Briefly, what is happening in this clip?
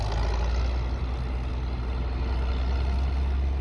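Vintage farm tractor engine running steadily with a deep hum.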